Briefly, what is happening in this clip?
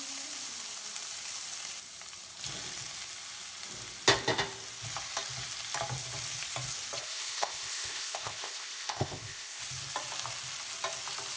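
Onions, bell peppers and pineapple sizzling in oil in a stainless steel pan while a utensil stirs and scrapes them, with a steady hiss and frequent short scrapes.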